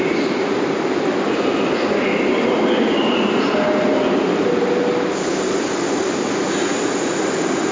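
Loud, steady rumble of subway trains in an underground station, with several brief squeals of steel wheels. About five seconds in, a high hiss starts suddenly and runs for about three and a half seconds before cutting off.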